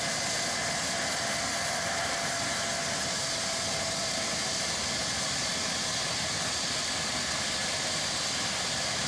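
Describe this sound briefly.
Airbus H135 P3 helicopter running on the ground with its rotors turning: the steady whine of its twin Pratt & Whitney PW206B3 turboshaft engines over a loud, even rush of rotor and exhaust noise.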